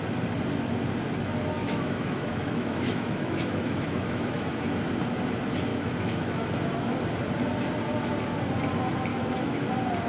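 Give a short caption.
Steady running hum of a passenger train standing at a station platform, with a thin whine that wavers in pitch and a few faint knocks.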